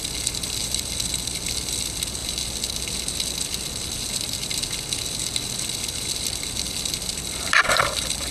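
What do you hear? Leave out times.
Water noise and knocks heard through a submerged fishing camera's housing.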